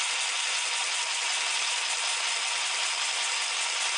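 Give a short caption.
Steam hissing from a live steam three-cylinder 0-8-4 garden railway locomotive with its boiler up to pressure.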